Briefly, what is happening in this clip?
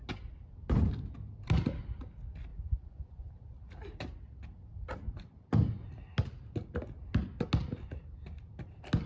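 Basketball bouncing on an asphalt driveway.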